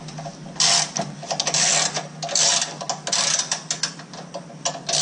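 Socket ratchet clicking in short bursts, about one a second, as it is swung back and forth to back out a bolt on a lawn tractor's transmission mount. The clicking starts about half a second in.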